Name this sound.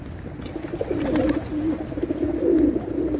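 pigeon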